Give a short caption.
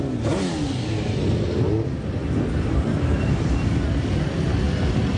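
Motorcycles riding slowly past on a crowded street.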